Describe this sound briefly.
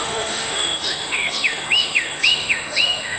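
Insects shrilling steadily at a high pitch over the hiss of the flowing river.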